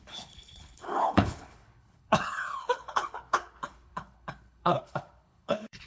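Pug snorting and snuffling in a quick run of short bursts, with a single sharp knock about a second in.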